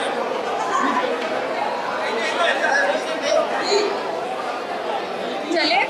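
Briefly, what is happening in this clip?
Crowd chatter: many people talking over one another at once.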